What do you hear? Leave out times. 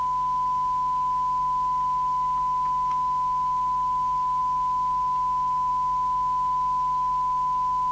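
A handheld CB radio's receiver plays a steady 1 kHz test tone from its speaker, the modulation of the signal generator's test signal used for a SINAD reading.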